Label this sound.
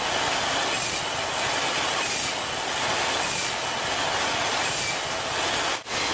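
table saw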